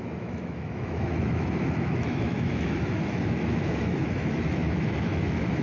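A steady low vehicle rumble with no clear pitch, growing a little louder about a second in.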